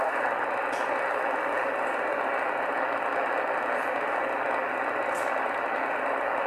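Steady static hiss from a shortwave receiver tuned to 27.385 MHz (CB channel 38) in lower-sideband mode, with no voice coming through, and a couple of faint ticks.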